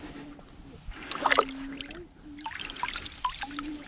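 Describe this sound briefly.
Hands sloshing and splashing in shallow pond water while bedding a trap set among sticks and leaves, with trickling as the water is stirred.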